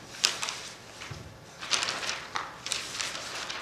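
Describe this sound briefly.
Paper pages of a book being turned and shuffled, rustling in several short bursts close to a handheld microphone.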